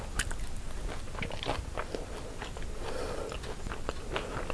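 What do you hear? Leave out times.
A person biting and chewing crisp fried samosa pastry close to the microphone, with many irregular crunches and crackles.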